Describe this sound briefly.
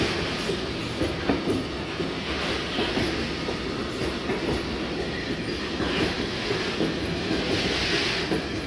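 Freight train of tank wagons rolling past at close range: a steady noise of steel wheels on rail, with frequent small clicks and clacks from the wheels.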